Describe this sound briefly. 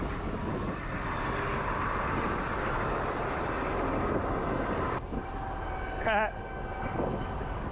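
Tractor engine running steadily under load as it hauls a loaded muck spreader through a waterlogged field.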